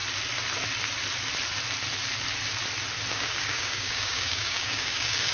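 Two whole pomfret shallow-frying in a spoonful of oil in a nonstick pan, giving a steady sizzle.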